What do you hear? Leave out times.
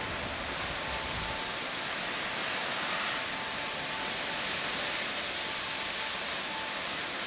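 Christ Centus automatic rollover car wash at work: rotating brushes and water jets spraying a car, giving a steady rushing hiss of water with a faint steady tone underneath.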